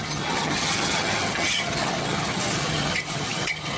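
Egg omelette sizzling on a flat griddle while a metal spatula scrapes and taps against the pan as it folds the egg over the bread. There are a few sharp clacks, and the loudest comes near the end.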